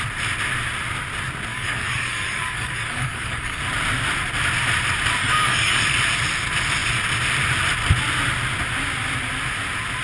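Skis sliding over packed snow, a steady hiss, with wind rumbling on the microphone. A single sharp knock comes about two-thirds of the way through.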